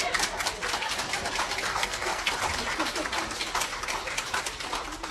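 A roomful of wedding guests laughing and clapping, with many quick, irregular claps and scattered laughing voices.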